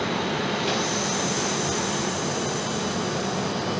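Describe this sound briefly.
Trenord electric train pulling into the station and slowing to a stop: running noise with a steady high electrical whine.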